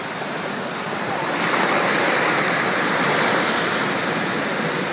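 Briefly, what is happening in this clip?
Mediterranean surf breaking on a sandy beach: a steady wash of foam rushing over the sand, with four louder wave crashes.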